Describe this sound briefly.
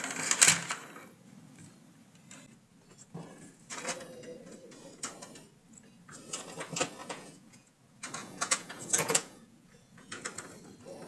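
Plastic speedometer cluster parts being handled by hand: rubbing and clicking as the dial face is wiped and fitted onto the meter.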